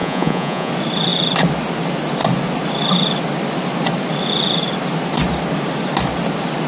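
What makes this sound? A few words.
knocks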